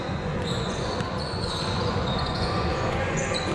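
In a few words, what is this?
basketball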